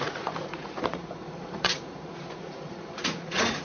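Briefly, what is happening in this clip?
Salad vegetables being dropped by hand into a plastic bowl: leafy rustling and a few light knocks.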